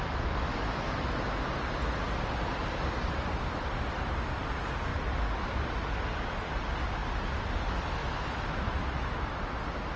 Olsztyn, Polska - West train station (1)
City rush. Two train announcements. Train arrival and departure. Snow is melting.
5 February 2013, ~16:00